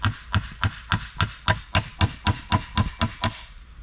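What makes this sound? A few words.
wood chopping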